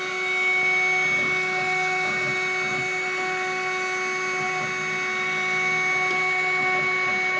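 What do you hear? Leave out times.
High-speed spindle of a home-built CNC mill whining steadily over a hiss while its engraving bit cuts isolation tracks into a copper-clad circuit board.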